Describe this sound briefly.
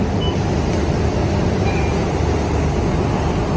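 Bus engine running steadily, heard from inside the passenger cabin, with the even hiss of heavy rain.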